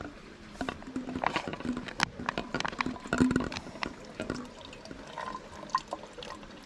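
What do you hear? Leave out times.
Water trickling and splashing into a container as stream water is squeezed through a Sawyer squeeze filter.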